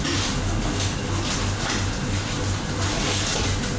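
Three sharp knocks over a steady low hum: the loudest about a quarter second in, a weaker one near the middle and another near the end.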